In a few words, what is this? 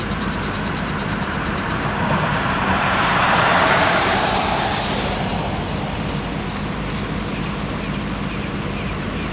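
diesel locomotive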